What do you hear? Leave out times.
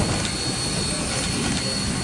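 1942 Baldwin S160 2-8-0 steam locomotive standing in steam as it is turned on a turntable: a steady hiss over a low rumble.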